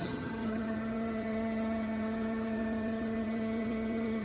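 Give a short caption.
Hydraulic power unit of a scrap metal baling press running: a steady motor-and-pump hum with a strong held pitch.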